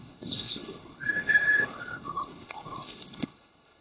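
Wild birds calling, faintly: a quick high chirp about half a second in, then a whistled note that falls in pitch in steps, and another sharp high chirp near the end, over a soft low rustle.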